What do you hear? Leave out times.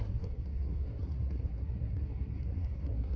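Tokaido Shinkansen running at speed, heard inside the passenger cabin: a steady low rumble with a faint high whine that comes and goes above it.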